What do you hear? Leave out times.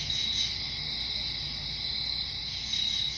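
Night chorus of crickets chirping in a dense, steady, high-pitched drone.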